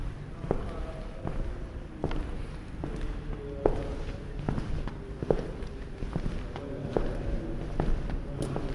France, Barrage Vaubane, Strasbourg, Frankreich - A walk through Barrage Vauban
Walking through Barrage Vauban, a covered bridge. Some people passing by. Recorded with an Olympus LS 12 Recorder using the built-in microphones. Recorder hand held, facing slightly downwards.